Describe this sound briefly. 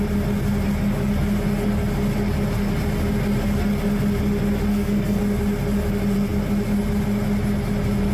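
Steady drone of heavy engines running, with a strong low hum that holds one pitch.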